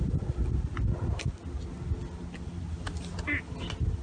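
Wind rumbling unevenly on the microphone, with a few sharp clicks and light scrapes over it.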